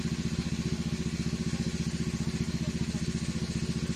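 A small engine running steadily at idle, with a fast, even pulse and no change in speed.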